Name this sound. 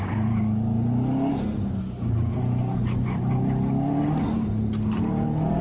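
car engine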